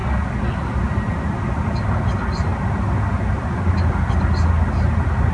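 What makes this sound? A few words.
ambience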